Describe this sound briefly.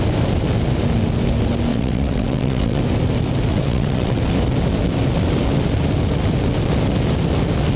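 1998 BMW E36 M3's 3.2-litre straight-six at full throttle under heavy wind buffeting on the microphone.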